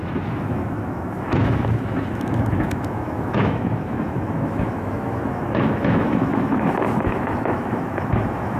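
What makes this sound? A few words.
fireworks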